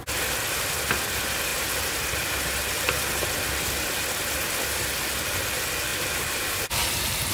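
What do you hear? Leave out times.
Creamy minced-meat-and-vegetable sauce sizzling in a frying pan as it is stirred with a wooden spatula, with occasional scrapes and clicks.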